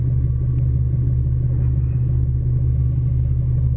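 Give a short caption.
Twin Cummins QSC 600 hp marine diesel engines idling steadily, a constant low hum with a rumbling undertone.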